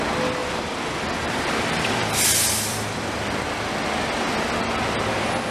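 Heavy-vehicle engine running steadily, with a short hiss of released air about two and a half seconds in.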